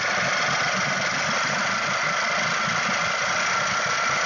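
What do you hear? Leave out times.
Yamaha/Mariner 6E9 40 hp two-stroke outboard motor running steadily.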